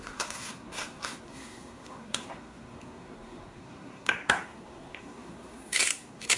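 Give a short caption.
Kitchen handling sounds of spoons and spice containers.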